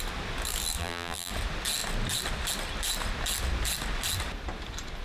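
Ratchet wrench working back and forth, about a dozen quick ratcheting strokes at roughly two and a half a second, stopping about four and a half seconds in, as it tightens the bolts of a stop/brake block clamped onto a steel zipline cable.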